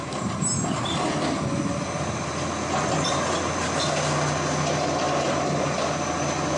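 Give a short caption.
Iveco side-loader recycling truck's diesel engine running as it moves and stops between bins, with several short hisses of its air brakes.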